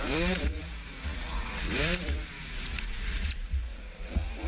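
KTM 250SX two-stroke motocross engine revving hard under acceleration, its pitch climbing steeply and dropping back twice through gear changes, then climbing again near the end. A heavy wind rumble runs underneath on the helmet camera's microphone, and there is one sharp knock about four and a half seconds in.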